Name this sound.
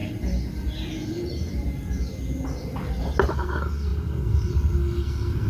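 outdoor ambience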